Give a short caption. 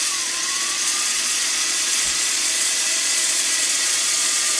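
Corded electric drill running with a 1/16-inch bit, boring a small hole through a thin tube.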